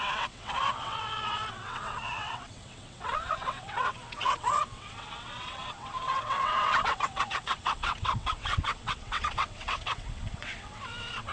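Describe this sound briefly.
Domestic hens clucking and calling: drawn-out squawking calls that rise and fall in pitch.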